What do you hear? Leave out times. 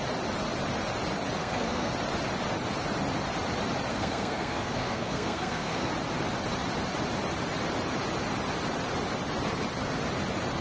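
Steady loud rush of Iguazu Falls' massive waterfalls pouring into the river gorge, heard close up through heavy spray.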